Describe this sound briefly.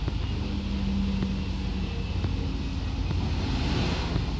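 Steady wind noise buffeting the microphone over a low rumble.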